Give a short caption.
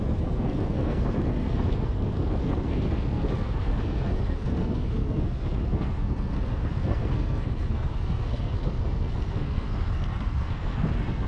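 Steady rush of wind buffeting the microphone, over the low rumble of a car driving on a dirt road.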